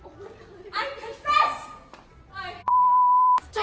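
A single steady high-pitched bleep tone, under a second long, about three seconds in, dubbed over the sound track with all other sound cut out beneath it, as used to censor a word. Before it, women's voices.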